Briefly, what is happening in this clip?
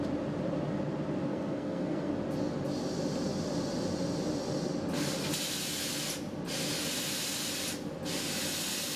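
A Gema OptiFlex 2 manual electrostatic powder-coating gun spraying powder on compressed air.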